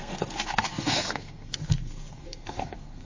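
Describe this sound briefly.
Trading-card box and foil packs being handled.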